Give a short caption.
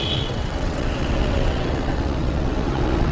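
City street traffic: cars, buses and motorbikes running and passing.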